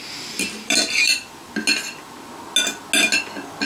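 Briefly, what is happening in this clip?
Fork and spoon clinking and scraping against a plate while eating.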